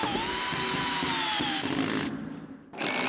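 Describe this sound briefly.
Cordless drill driving a screw into the I-joist framing.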